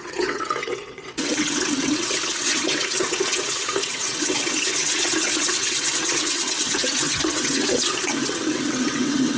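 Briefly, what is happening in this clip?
A stream of rinse water splashing into a bathtub as a small brush scrubs paint-stripper gel off a diecast model.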